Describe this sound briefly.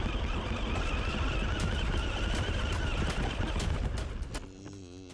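RC car driving over rough pasture ground: its motor whines over a heavy rumble and rattling jolts from the terrain.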